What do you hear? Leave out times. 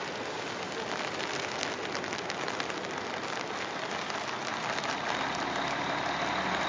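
Steady outdoor background noise.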